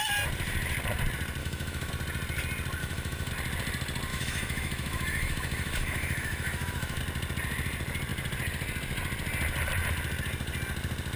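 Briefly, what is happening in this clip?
ATV engine idling steadily with a low, even hum.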